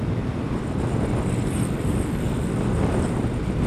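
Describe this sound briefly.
Wind buffeting a motorcycle-mounted microphone at road speed, over the steady drone of a Kawasaki ZZR1200's inline-four engine cruising.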